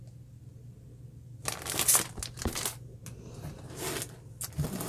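Packaged cross-stitch kits crinkling and rustling as they are handled and swapped, in two spells about two seconds and four seconds in.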